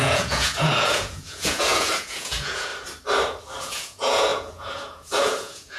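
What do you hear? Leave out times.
A man panting hard after a set of pull-ups.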